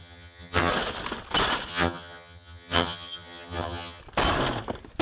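An old television being smashed apart, with about six hard blows a second or so apart, each with glass breaking and debris clattering.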